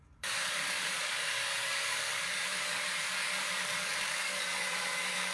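Portable bandsaw mounted upright in a stand, running and cutting through 14-gauge half-inch mild steel square tubing. It is a steady whine over a hiss that starts abruptly about half a second in and holds an even level.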